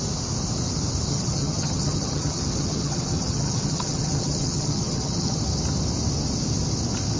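Steady, high-pitched outdoor insect chorus over a low, even rumble, with no distinct events.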